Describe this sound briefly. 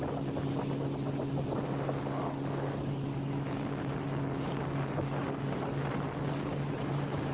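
Outboard motor of a small wooden river boat running steadily under way, with water rushing past the hull.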